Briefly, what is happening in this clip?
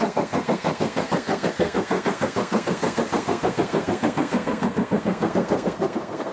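Steam locomotive working hard on the approach, its exhaust beating in quick, even chuffs that grow louder as it nears.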